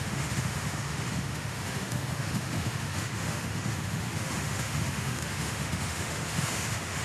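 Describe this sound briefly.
Black Cat "SHHH!!!" ground firework burning, spraying sparks: a steady rushing hiss with no loud bangs.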